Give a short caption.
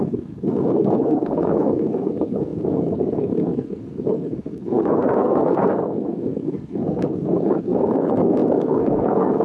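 A flock of greater flamingos calling all together: a continuous low chatter that swells and dips, with two brief lulls.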